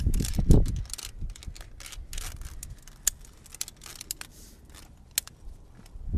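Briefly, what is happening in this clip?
Clicking and scraping of a via ferrata climber's gear and boots on rock and steel cable.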